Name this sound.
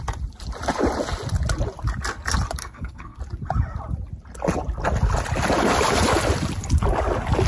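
water splashing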